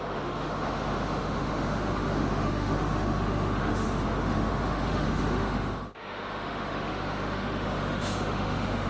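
A longboat's engine running with a steady low drone under the rush of river water along the hull. The sound drops out briefly about five and a half seconds in, then carries on the same.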